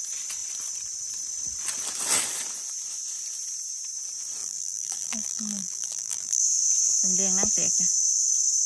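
Steady high-pitched insect drone from the forest, which steps up louder about six and a half seconds in, with a short crackle of dry leaves about two and a half seconds in.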